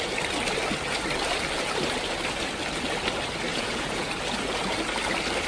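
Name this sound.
stream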